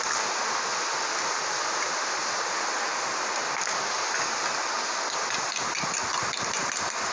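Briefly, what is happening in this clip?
Steady hiss under a few light knocks as eggs are cracked into a glass bowl.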